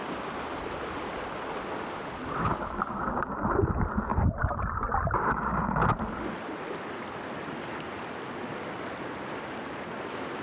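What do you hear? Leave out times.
A shallow river rushing steadily over rocks.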